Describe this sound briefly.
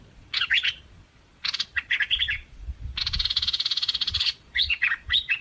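Streak-eared bulbul calls played as a lure recording.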